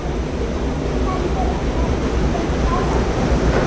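Steady restaurant background noise: an even hiss of room ambience with faint, indistinct voices in the distance.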